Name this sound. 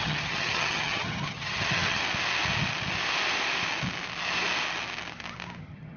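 firework cake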